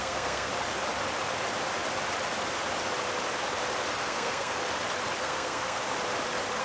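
Steady, even rushing noise with a few faint held tones over it; a lower tone comes in near the end.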